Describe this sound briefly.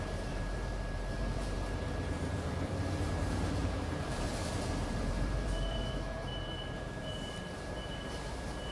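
Cabin noise inside a city bus: the engine runs under a constant thin high whine.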